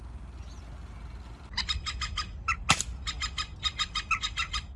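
Birds calling in rapid runs of short chattering notes, several a second, starting a little under two seconds in. One sharp crack of an air rifle shot comes just before the three-second mark.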